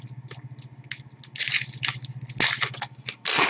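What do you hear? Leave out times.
A foil trading card pack wrapper being torn open and crinkled.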